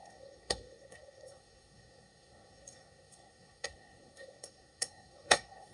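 About seven short, sharp clicks and taps at irregular intervals over faint room tone, the loudest about five seconds in.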